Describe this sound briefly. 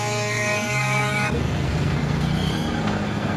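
Night street traffic: auto-rickshaw and truck engines running as they pass.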